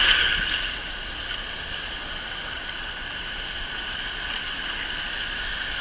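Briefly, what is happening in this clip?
Ocean surf rushing and foaming in shallow water, with waves breaking close by and wind noise on the microphone.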